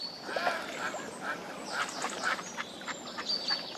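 Waterfowl and smaller birds calling together on a lake: many short, overlapping calls with a few high, thin whistles, fading in at the start.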